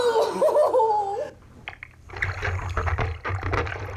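A high, wavering voice for about a second and a half, then after a short pause sea water sloshing and splashing around a surfer paddling on his board, with a low rumble on the microphone.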